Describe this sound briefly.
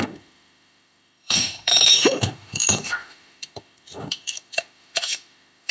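Metal clinks and knocks as the turbine wheel's shaft is slid into a Holset HX40 turbocharger's bearing housing and the housing is handled.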